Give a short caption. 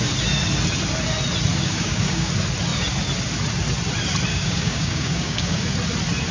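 Steady rushing outdoor background noise, with a few faint, short, high chirps scattered through it.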